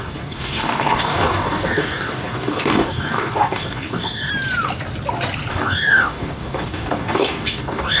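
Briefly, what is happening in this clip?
Munchkin kitten mewing repeatedly.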